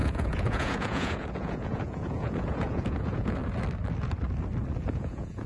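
Storm wind buffeting the microphone with a heavy, steady rumble, over the wash of rough, wind-whipped waves breaking on the shore.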